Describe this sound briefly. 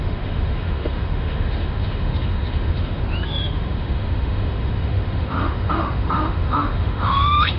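Birds calling over a steady background hiss. Quick thin chirps sliding in pitch come first.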